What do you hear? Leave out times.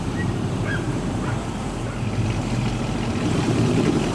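American muscle cars' V8 engines burbling at low speed as they roll past one after another.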